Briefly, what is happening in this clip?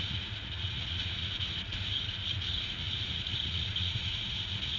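Royal Enfield Himalayan's single-cylinder engine running steadily while riding, with wind noise.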